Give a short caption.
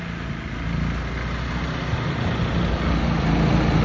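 Small engine of a homemade track sled running as the sled drives across snow.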